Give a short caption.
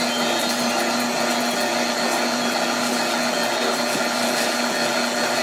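KitchenAid stand mixer running at a steady speed, its motor and gears whirring evenly as the dough hook kneads bread dough in the steel bowl.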